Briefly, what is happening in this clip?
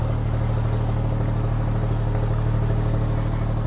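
Steady low hum with a strong deep tone, holding level.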